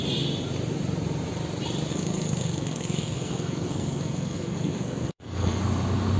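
Outdoor ambience: a steady low rumble with faint high insect chirps over it. The sound drops out for a moment about five seconds in, and the rumble is louder after the break.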